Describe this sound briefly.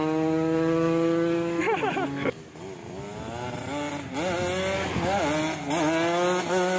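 Yamaha RX-King two-stroke single-cylinder motorcycles accelerating hard along the road, the engine pitch climbing and dropping back with each upshift.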